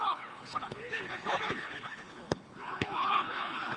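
Footballs being kicked on an artificial pitch: several sharp thuds of boot on ball, the loudest about halfway through, amid players' shouts and calls.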